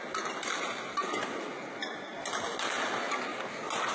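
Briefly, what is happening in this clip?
Badminton rackets striking a feather shuttlecock in rallies.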